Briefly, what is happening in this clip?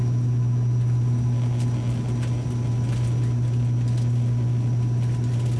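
Aircraft engines heard from inside the passenger cabin.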